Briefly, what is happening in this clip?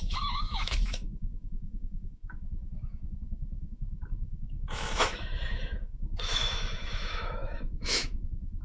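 Steady low hum of room tone, with several short hissy noises scattered through it.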